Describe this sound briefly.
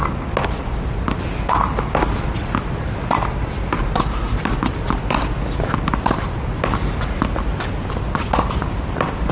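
Tennis ball hit against a practice wall.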